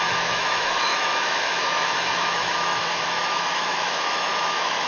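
Atomstack 20 W diode laser engraver running as it engraves a tag: a steady fan-like rush of air with a faint thin whine and a low hum, cutting in abruptly.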